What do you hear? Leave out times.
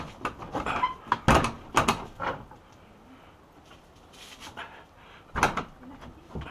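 Wooden workshop doors being bolted by hand: a run of scattered clicks and knocks from the metal door bolts and the wood.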